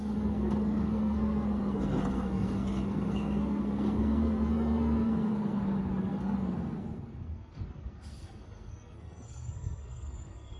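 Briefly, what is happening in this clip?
Front-loader garbage truck's diesel engine held at raised revs to drive the hydraulics as the front arms lift over the cab, the engine note dipping and climbing again several times, with sharp air-brake hisses.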